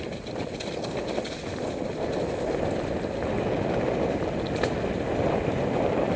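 Mountain bike rolling down a dirt forest trail: a steady rumble of tyres over dirt and leaves, with a few sharp clicks and rattles from the bike.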